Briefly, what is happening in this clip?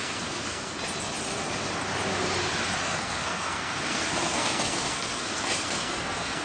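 Freight cars (tank cars and boxcars) rolling past: a steady rumble of steel wheels on rail, with a running clatter of wheels clicking over the rail joints.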